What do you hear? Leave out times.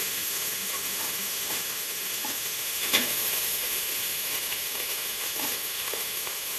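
Chopped onions sizzling steadily in hot oil and ghee in an aluminium pressure cooker as they brown.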